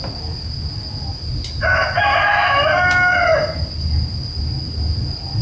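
A rooster crowing once, one call of about two seconds that drops in pitch at the end.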